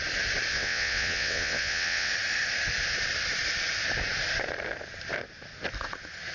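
Steady rush of wind and churning wake water on a small powerboat running at speed. The rush drops away briefly about five seconds in, with a few knocks, then builds again.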